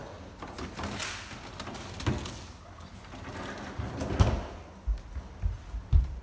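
Handling noise of a plastic food container being moved about, a sharp knock about four and a half seconds in, then a run of low thumps of footsteps on a wooden floor.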